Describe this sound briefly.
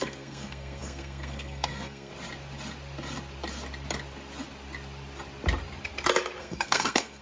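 Farrier's hoof rasp filing a shod horse's hoof, in repeated rubbing strokes.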